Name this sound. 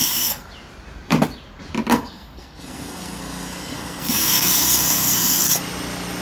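power drill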